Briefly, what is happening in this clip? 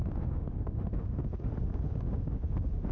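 Wind buffeting the microphone: a loud, uneven low rumble that gusts without letup, with a few faint clicks on top.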